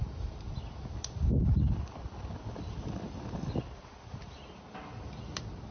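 Gas grill cooking hot dogs: a low, uneven rumble from the burner flames, swelling louder about one and a half seconds in, with a couple of faint sharp pops.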